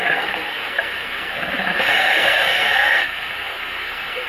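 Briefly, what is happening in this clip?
Scuba diver breathing through a regulator, heard underwater.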